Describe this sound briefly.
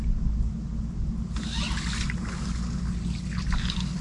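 Shallow marsh water sloshing and trickling, with rustling, as the hunter moves at the water's edge. It comes in about four short bursts over a steady low rumble.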